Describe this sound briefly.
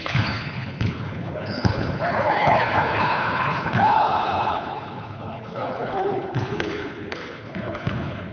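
Basketball bouncing on a hardwood gym floor during play, with players' voices calling out throughout, echoing in a large gym.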